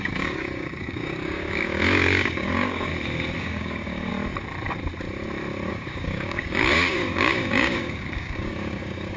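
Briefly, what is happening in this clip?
Racing quad (ATV) engines revving up and down through the throttle, with repeated knocks and rattles of the machine over rough trail.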